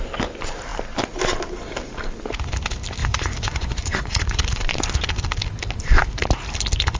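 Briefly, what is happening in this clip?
Close-miked mukbang mouth sounds: chewing and crunching fried cheese pork cutlet and rice, with many small wet clicks.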